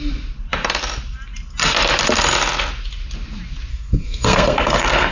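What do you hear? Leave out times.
Metal objects clattering and clinking against a hard surface.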